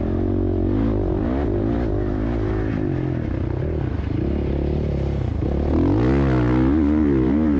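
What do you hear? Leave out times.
Motocross bike engine revving as it is ridden hard on a sand track, its pitch climbing and dropping again and again as the throttle opens and closes through the gears.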